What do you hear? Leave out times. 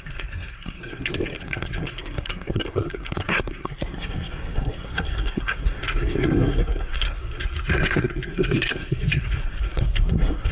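Underwater sound heard through an action camera's housing: scattered clicks and knocks that grow busier and louder.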